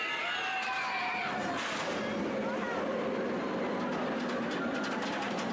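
Riders on a roller coaster yelling and screaming in long, gliding cries, over a steady bed of crowd voices and ride noise.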